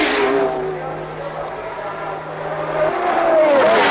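1970s Formula One race cars passing at speed: one engine's note drops and fades in the first second, then another car approaches and goes by near the end, its pitch rising and then falling as it passes.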